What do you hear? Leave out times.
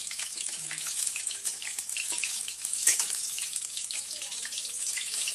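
Besan-coated stuffed green chillies (mirchi pakodas) deep-frying in oil in a steel kadhai over a lowered flame: a steady crackling sizzle.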